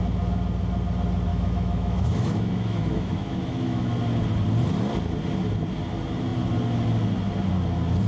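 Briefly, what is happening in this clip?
1995 Ford F150's 302 V8 running through its exhaust, fitted with an exhaust cutout: idling, and revved up and back down several times, some revs opening with a short sharp crack.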